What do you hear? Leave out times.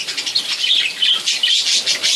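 A small flock of budgerigars chirping and chattering continuously in rapid, high-pitched warbles.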